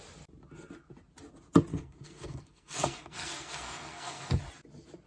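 A cardboard box being handled and a black presentation box slid out of its white cardboard sleeve: a sharp knock about one and a half seconds in, then a rubbing, scraping slide, ending in a thump about four and a half seconds in.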